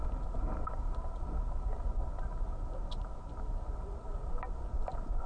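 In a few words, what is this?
underwater camera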